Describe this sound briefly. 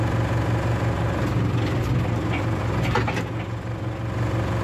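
Case 580K backhoe's diesel engine running steadily while the hydraulic controls are worked, with a few short clanks over it.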